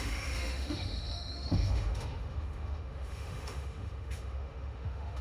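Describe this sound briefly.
Tram running on its rails, heard from inside the car.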